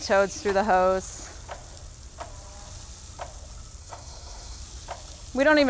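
A woman's voice briefly at the start, then near silence with a few faint ticks.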